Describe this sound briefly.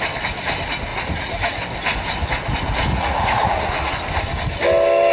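Durango & Silverton No. 486, a Baldwin K-36 2-8-2 narrow-gauge steam locomotive, running past with its train in a steady heavy rumble.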